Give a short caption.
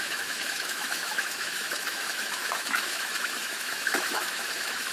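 Steady trickle of running water in a garden pond, with a handful of short, sharp splashes of carp taking floating food pellets at the surface.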